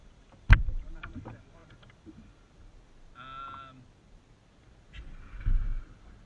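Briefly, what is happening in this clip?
Water splashing and sloshing, with scattered hollow knocks against plastic kayak hulls, as a capsized kayaker moves through shallow water with his boat.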